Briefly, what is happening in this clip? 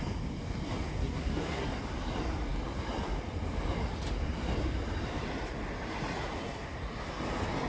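Wagons of a long Pacific National intermodal freight train rolling past the platform close by: a steady, loud rumble of steel wheels on rail.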